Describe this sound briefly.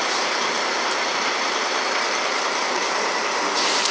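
Heavy truck engine running steadily close by, with a few short clicks.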